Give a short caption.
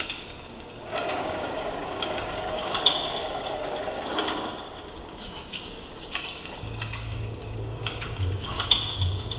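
Irregular metallic clinks and rattles, with a faint high ringing.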